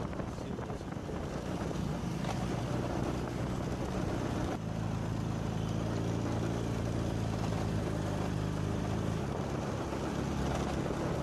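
Engine of the moving vehicle carrying the camera running as it drives along a street, with road and wind noise. About four and a half seconds in, the engine settles into a steady low hum.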